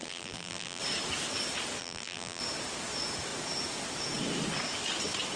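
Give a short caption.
Brown bear foraging and walking through forest undergrowth: soft thuds and rustles of its feet and snout.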